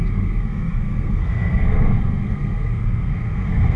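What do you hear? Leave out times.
Jeep engine running low and steady as it crawls along a muddy off-road trail, picked up from a camera mounted on the vehicle.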